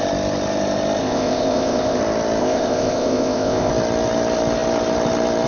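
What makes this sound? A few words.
motorized bicycle engine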